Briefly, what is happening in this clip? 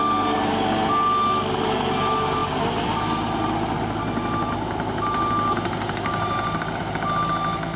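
Caterpillar 259D compact track loader's diesel engine running.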